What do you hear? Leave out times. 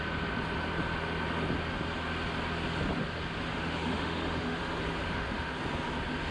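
Motorcycle engine running at a steady road speed, with wind noise on the microphone.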